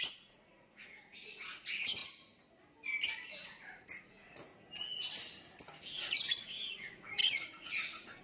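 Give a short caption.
Lovebird singing in long runs of shrill chirps and twitters.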